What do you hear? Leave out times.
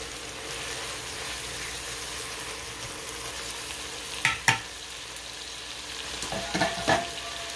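Ground beef, diced potatoes and carrots sizzling steadily in the nonstick pot of a multi-cooker on sauté mode, browning. Metal tongs click against the pot a few times as the meat is broken up.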